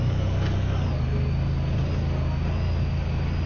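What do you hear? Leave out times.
Honda Pioneer 1000-5 side-by-side driving, its engine running steadily with small changes in pitch and a faint high whine that rises and falls.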